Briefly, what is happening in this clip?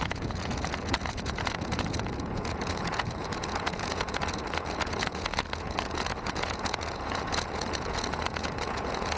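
Wind and road noise on a road bike's handlebar-mounted camera while riding: a steady rush with constant rattling from the asphalt.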